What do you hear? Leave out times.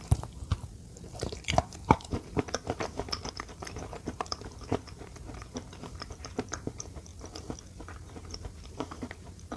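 Close-miked eating: a person biting and chewing a hard white block coated in wet brown paste.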